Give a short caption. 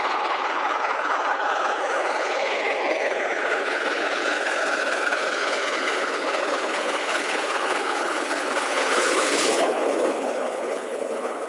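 Train running along the rails, a steady dense rush of rail noise with faint sliding tones.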